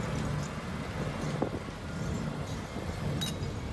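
Bucket-wheel excavator working: a steady heavy machinery rumble and drone, with a faint knock or two.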